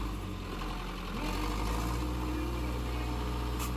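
Zetor 7245 tractor's four-cylinder diesel engine running steadily close by, working against a team pulling on a rope in a tug-of-war, with crowd voices over it.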